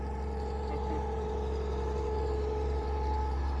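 Bedford 4.9-litre straight-six engine of a Green Goddess fire engine running steadily, a low drone with a steady higher hum over it.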